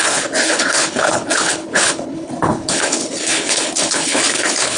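Scissors snipping through a paper padded mailer, with the paper crinkling and rustling as it is handled; a scattered run of short, sharp snips and rustles.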